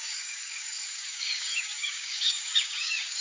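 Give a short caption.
Swamp ambience.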